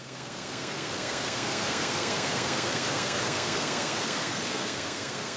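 Steady rush of white water tumbling over several low rock ledges of a woodland creek cascade. It swells in over the first second or two and begins fading near the end.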